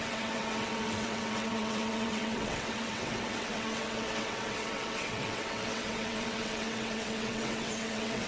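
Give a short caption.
Horizontal hydraulic cardboard baler running: a steady machine hum with a droning tone over a broad hiss.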